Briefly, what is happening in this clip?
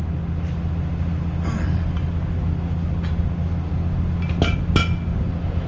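Vehicle engine idling with a steady low hum.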